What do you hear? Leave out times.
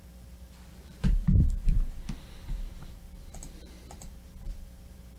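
Light clicking of a computer mouse and keys.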